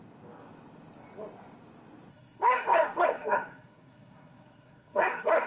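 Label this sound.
dog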